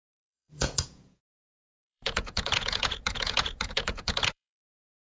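Sharp clicks: a double click about half a second in, a run of rapid clicking lasting about two seconds, then another double click at the end, with dead silence between.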